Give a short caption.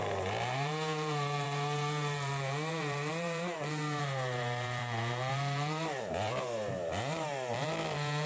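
Husqvarna two-stroke chainsaw bucking logs, run at full throttle, its pitch sagging and recovering again and again as the chain bites into the wood.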